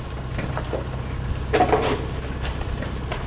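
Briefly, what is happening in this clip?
Steady low mechanical hum of machinery running, like mill machines droning.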